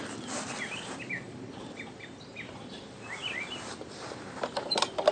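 Small birds chirping, with short rising chirps scattered through, over faint outdoor background noise. Near the end there are a few sharp clicks, louder than the birds.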